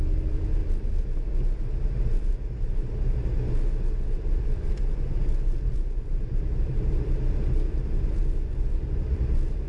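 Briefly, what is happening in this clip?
Car driving, heard from inside the cabin: a steady low rumble of engine and tyres on asphalt, with a faint engine hum that shifts slightly in pitch now and then.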